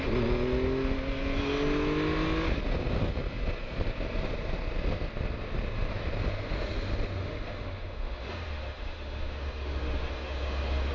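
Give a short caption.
Steady wind rumble over a Triumph Tiger 1200's three-cylinder engine as it rides along; wind noise is strong because the screen is lowered.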